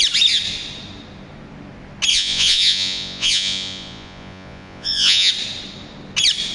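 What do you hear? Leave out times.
Indian ringneck parakeets calling.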